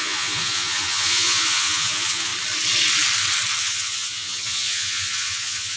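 Rice-flour and urad dal batter sizzling as it is poured onto a hot oiled flat pan and spread thin with a ladle: a steady hiss.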